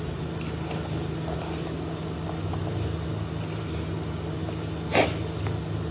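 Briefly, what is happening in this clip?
A man eating şırdan, stuffed lamb stomach, by hand: chewing and wet mouth sounds with scattered clicks and rustles of the food being handled, over a steady low hum.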